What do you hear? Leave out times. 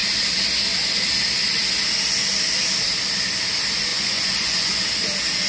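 Large vertical band saw ripping a timber beam lengthwise: a steady high-pitched hiss from the blade cutting wood, with a faint low hum underneath.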